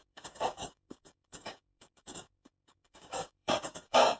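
Marker pen writing on a whiteboard: a run of short strokes with brief pauses between, closer together and louder near the end.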